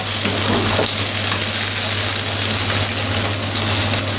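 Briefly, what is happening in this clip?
Pieces of salmon sizzling steadily as they are stir-fried in a nonstick frying pan.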